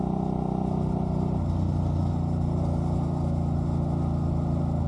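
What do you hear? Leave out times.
Triumph Bonneville Bobber's 1200 cc parallel-twin engine running through a British Customs straight-pipe exhaust while under way.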